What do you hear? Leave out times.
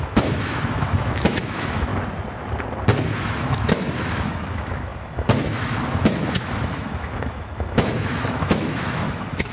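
Aerial fireworks display.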